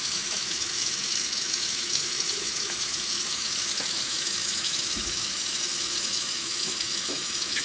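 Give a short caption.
Kitchen faucet running a steady stream into a stainless sink.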